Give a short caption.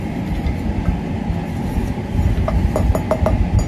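Hands handling a fire alarm bell and its lead wires: scattered light clicks and taps over a low rumble of handling noise.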